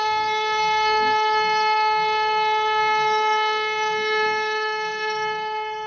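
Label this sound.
train horn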